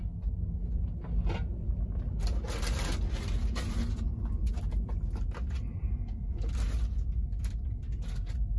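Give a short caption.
Packing noise as a slow cooker is unpacked: a styrofoam insert rubbing and squeaking, and scattered knocks, scrapes and rustles of handled packaging and the cooker, over a steady low rumble.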